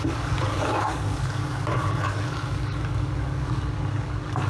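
A spatula stirring and scraping a thick mix of vegetables, coconut and curd in a nonstick pan, with a few sharp scrapes about a third of a second, one second and two seconds in, then softer stirring.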